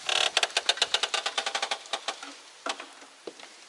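Old carved wooden door being pulled open: a loud creak from its hinges, a fast run of clicks about ten a second that slows and fades over about two seconds. A few single knocks follow near the end.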